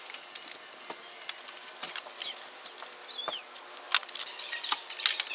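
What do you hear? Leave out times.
Scattered light metallic clicks and clinks of hand-tightened AC line fittings and gauge hose couplers being handled and fitted, over a faint steady background hum.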